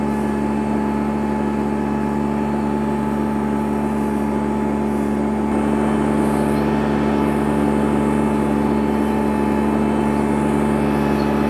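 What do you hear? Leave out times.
Ventrac 4500 compact tractor's engine running steadily under load while its front power rake churns through loose soil and sod.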